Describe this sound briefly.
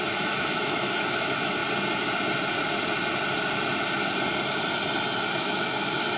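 Steady, unchanging hiss with no distinct events.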